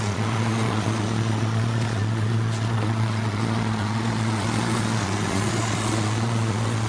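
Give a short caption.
Diesel engines of an asphalt paver and a dump truck running steadily at a constant hum while the truck tips its load into the paver's hopper.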